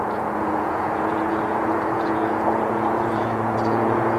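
Steady drone of a distant engine, a held hum over a constant rushing background noise.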